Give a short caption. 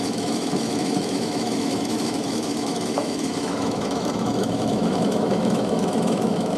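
Benchtop drill press motor running steadily while its bit bores into a wooden block.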